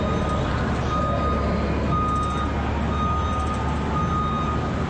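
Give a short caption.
Pulling tractor's engine idling with a steady low drone.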